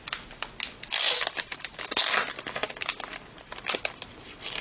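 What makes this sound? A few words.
plastic wrapping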